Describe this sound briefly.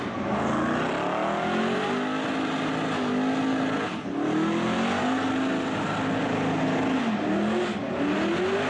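Supercharged V8 of a Holden Commodore revving hard through a burnout.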